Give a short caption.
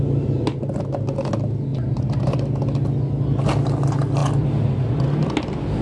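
Star gooseberries dropped by hand, one at a time, into a plastic cup.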